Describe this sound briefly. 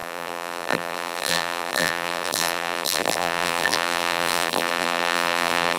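Firewood being split by batoning a knife through it.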